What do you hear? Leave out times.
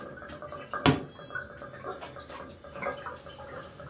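Small splashes and drips of bathwater as a wet cockapoo is lathered and scrubbed by hand in a bathtub, over a faint steady hum.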